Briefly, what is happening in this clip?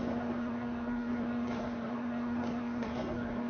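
Cincinnati Milacron 220-8 centerless grinder running its automatic infeed cycle: a steady hum with a thinner, higher steady whine. Scattered sharp clicks and clanks come as the magazine infeed pushes parts in, the slide feeds and retracts, and finished parts drop onto the conveyor.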